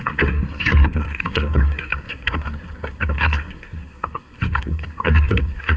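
Choppy sea water slapping and splashing against a Hobie kayak's plastic hull, heard as irregular knocks and splashes over a steady low rumble.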